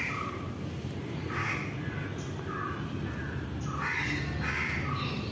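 Crows cawing outdoors: a few short, harsh calls spread apart, with two close together about four seconds in.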